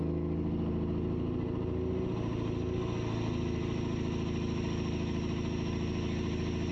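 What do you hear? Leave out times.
Pickup truck engine running under load while towing an empty flatbed gooseneck trailer.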